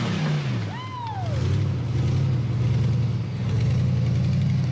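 Rock crawler's engine revving up and down as it works over a rock ledge, then running at a steady throttle as it crawls on.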